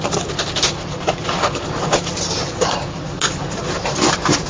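Handling noise from a camouflage modular plate-carrier vest as pouches are fitted onto it: fabric and straps rustling, with scattered small clicks and one sharp click about three and a half seconds in.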